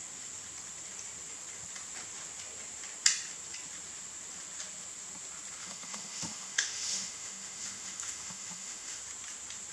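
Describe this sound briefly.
Two domestic rabbits nibbling and chewing fresh sweet basil leaves: faint, quick small clicks of chewing and leaf rustle over a steady hiss.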